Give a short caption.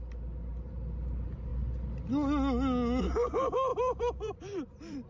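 A low steady rumble.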